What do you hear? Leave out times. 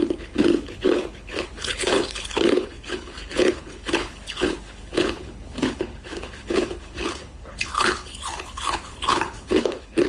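Hard clear ice being bitten and chewed.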